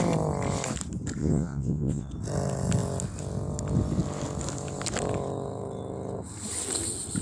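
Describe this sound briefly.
A person's voice imitating racing car engines in long held tones while Cars die-cast toy cars are pushed along a play mat, with a few sharp clicks as the toys knock together.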